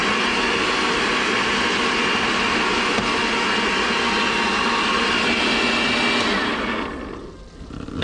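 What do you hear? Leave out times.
Countertop blender puréeing a tomato sauce.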